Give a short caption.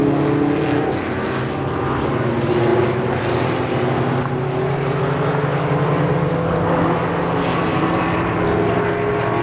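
Several classic Porsche 911 race cars' air-cooled flat-six engines running together, their overlapping pitches rising and falling as the cars accelerate out of a bend and pull away.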